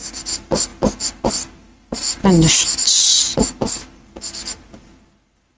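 Writing on a blackboard: a run of short, scratchy strokes that stops about five seconds in.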